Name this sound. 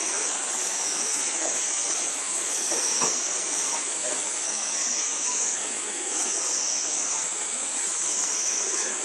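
insects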